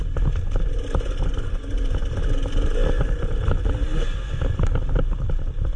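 Enduro motorcycle engine revving up and down as it is ridden hard over a dirt trail, with the bike knocking and rattling over bumps and wind buffeting the microphone.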